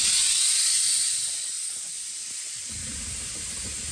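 Air suspension on a 1970 VW Beetle dumping air from the rear air bags to lower the car: a sudden loud hiss of air venting that eases over about two seconds into a steadier, quieter hiss.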